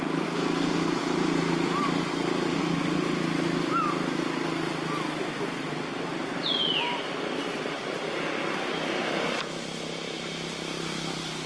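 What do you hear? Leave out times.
Outdoor background noise, a steady hiss with indistinct distant voices.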